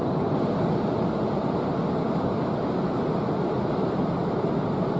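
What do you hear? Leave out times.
Breaking ocean waves and whitewater washing toward the shore: a steady rush of surf, with wind on the microphone.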